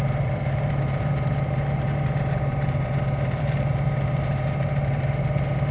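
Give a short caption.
Lathe of a Shoptask lathe-mill combo running steadily, a constant hum with a strong low tone and a few fainter held tones above it, as a bronze eccentric strap is run in on the freshly turned eccentric sheave until it turns freely.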